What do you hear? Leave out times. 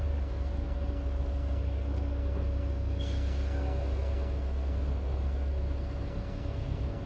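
Heavy diesel dump trucks and an asphalt paver running steadily.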